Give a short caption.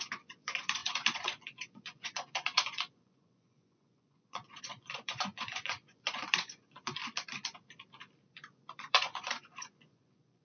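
Typing on a computer keyboard.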